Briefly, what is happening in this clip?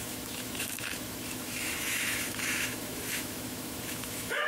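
Soft handling noises of hands turning a camcorder over, a click and light rustling, over a steady low hum.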